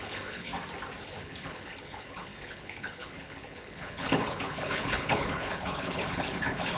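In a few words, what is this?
aquarium siphon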